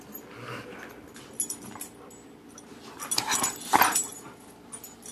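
Two dogs, a blue pit bull and a white-and-black dog, play-wrestling: low growls, snuffles and scuffling, with a louder burst of scuffling about three seconds in.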